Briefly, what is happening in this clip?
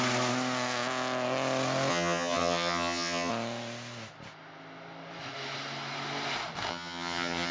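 Peugeot 208 Rally4 rally car's engine revving hard, its pitch rising and falling through gear changes as it drives the bends, heard in three stretches with brief breaks between them.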